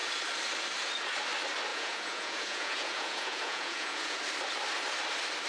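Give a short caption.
Covered hopper cars of a potash freight train rolling steadily past on the rails: a continuous rumble of wheels on rail, with the wheels clicking over the rail joints.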